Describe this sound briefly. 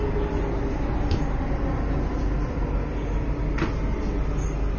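Delhi Metro train running along a station platform, heard from inside the carriage: a steady low rumble.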